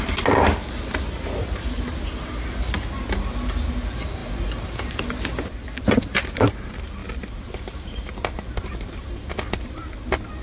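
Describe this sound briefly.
Scattered small clicks and taps of tweezers and a soldering iron against an LED circuit board and tabletop while surface-mount LEDs are being desoldered and replaced; irregular, a few louder than the rest.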